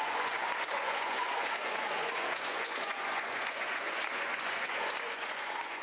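Audience applauding, the clapping growing gradually quieter toward the end.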